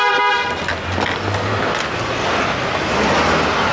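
A car horn gives a short honk in the first half second, followed by steady street traffic noise with a low engine rumble.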